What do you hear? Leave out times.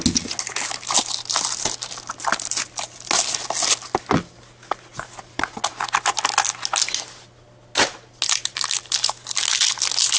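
Plastic wrap and a foil card-pack wrapper being torn open and crinkled by hand.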